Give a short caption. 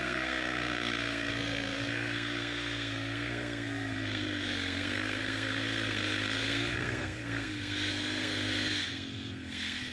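2006 Yamaha Raptor 350 ATV's single-cylinder four-stroke engine running while the quad is ridden, its pitch rising and falling with the throttle.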